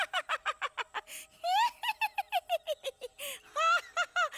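A witch's high-pitched cackling laugh in a woman's voice, coming from a possessed man. It comes in three runs of quick 'ha-ha' bursts.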